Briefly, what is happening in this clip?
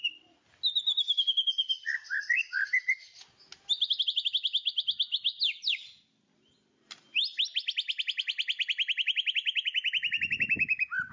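White-rumped shama singing loudly in a varied run of phrases: fast trills that slide down in pitch, a string of five or six repeated whistled notes, and long rapid trills, with short pauses between phrases.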